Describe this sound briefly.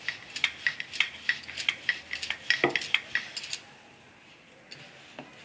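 Wooden rolling pin working layered dough on a granite counter: a run of irregular light clicks and taps.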